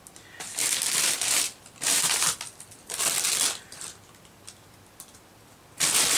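Plastic mailing bag crinkling and rustling as it is handled, in five short bursts with a longer pause in the middle.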